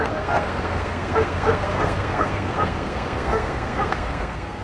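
A small dog yipping over and over, two or three short high yips a second.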